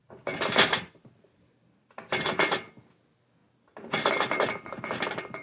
Table, plates, and cup and carafe shaking. Could be used for being knocked into or someone grabbing the table.